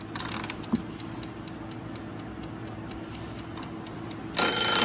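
Wind-up mechanical kitchen timer ticking with fast, even ticks, then its bell ringing loud and metallic about four seconds in as the set time runs out.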